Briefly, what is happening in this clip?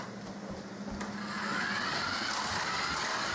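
Dickie Toys RC Dirt Slammer toy buggy driving across a hard floor: its small battery-powered electric motor whines, and the sound rises and falls in pitch as it speeds up and slows.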